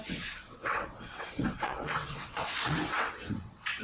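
Paper pages of a hardback book rustling as they are handled and turned by hand, in several short scratchy strokes.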